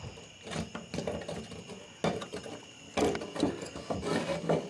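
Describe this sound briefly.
Fuel pump and sending unit being worked and pulled out of a car's fuel tank by hand: irregular plastic and metal clicks, knocks and scrapes.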